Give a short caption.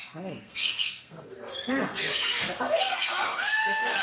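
Green-winged macaw giving harsh, loud squawks in several bouts.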